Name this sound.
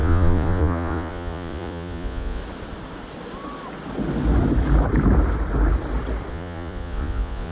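waves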